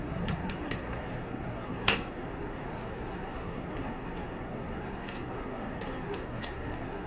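Small metallic clicks and ticks from a road-bike brake lever being handled and adjusted on a drop handlebar, with one sharp, louder click about one and a half seconds in, over a steady background noise.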